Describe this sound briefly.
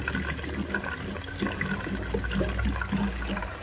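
Diesel fuel pouring from an upturned plastic jerry can through its spout into a drained engine crankcase's oil filler, for a diesel flush against sludge.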